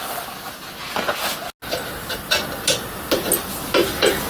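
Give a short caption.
Scattered knocks and clinks of steel and tools being handled at a bench vise.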